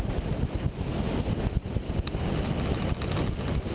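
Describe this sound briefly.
Steady wind rush on the microphone of a camera riding on a moving motorcycle, a loud even roar with the road and bike noise blended underneath.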